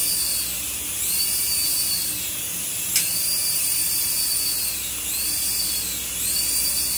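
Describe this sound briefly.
Small coaxial RC toy helicopter's electric motors and rotors whining steadily.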